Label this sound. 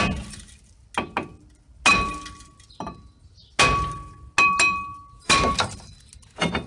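hammer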